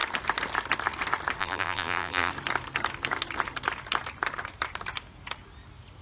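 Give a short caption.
A large crowd applauding.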